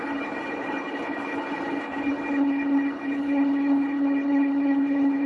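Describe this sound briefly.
Manual metal lathe running under power, its gears whining steadily.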